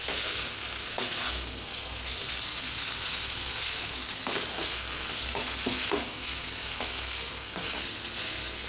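Chow mein noodles and sausages sizzling in a hot pan while being stirred, with a spatula scraping and knocking against the pan every second or two.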